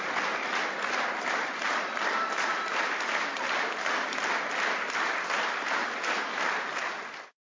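Audience applauding, a dense, steady clapping of many hands that cuts off suddenly near the end.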